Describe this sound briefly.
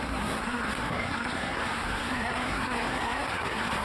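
Road traffic.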